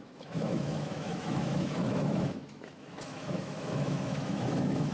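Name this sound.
fire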